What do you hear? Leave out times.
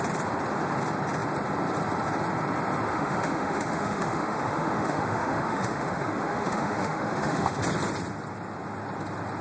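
Steady road and engine noise inside a bus cabin moving at highway speed.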